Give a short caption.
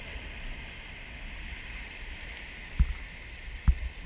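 Waves washing against a rocky shoreline: a steady hiss of surf with a low rumble underneath.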